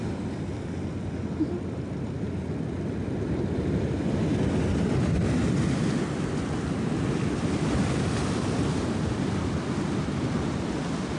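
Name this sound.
ocean waves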